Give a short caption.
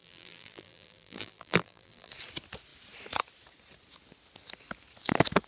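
Handling noise from the recording device being moved about in bed, with rustling of the bedding: scattered knocks and short rustles.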